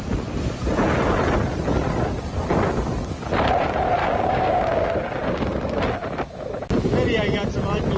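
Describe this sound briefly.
Strong, gusting storm wind from a passing hurricane buffeting the microphone, over the rush of heavy breaking surf.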